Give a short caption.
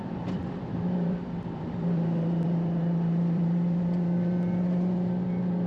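Single-turbo Nissan 350Z's 3.5-litre V6 heard from inside the cabin under steady throttle.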